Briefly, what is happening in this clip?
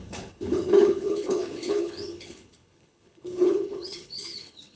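Metal clinking and rattling in irregular bursts as wires and connectors are handled inside the open metal housing of a domestic flour mill.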